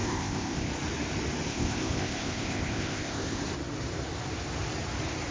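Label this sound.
rushing water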